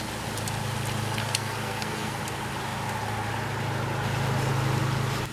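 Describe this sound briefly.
G-scale model CNR GP7 and F3 B unit diesel locomotives running slowly along garden railway track, a steady low drone with the rolling noise of the wheels on the rails.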